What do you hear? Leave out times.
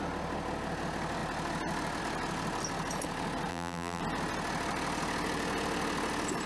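International Harvester 1066 tractor engine running steadily.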